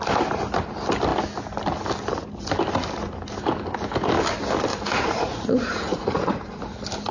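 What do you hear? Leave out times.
Cardboard and paper crinkling and tearing in scattered rustles as a cardboard chocolate advent calendar door is opened and the chocolate taken out.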